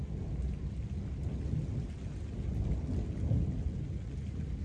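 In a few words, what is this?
thunder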